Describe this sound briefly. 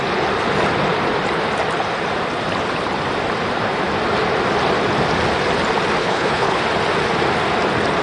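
Small sea waves breaking and washing up over wet sand right at the waterline.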